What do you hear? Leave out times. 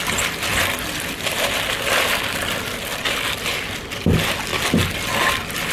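Plastic food-prep glove crinkling as a gloved hand squeezes and mixes seasoned eggplant in a stainless steel bowl.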